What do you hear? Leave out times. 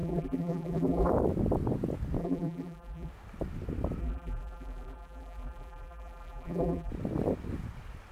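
Wind buffeting the microphone in irregular low rumbling gusts, with quieter lulls between them.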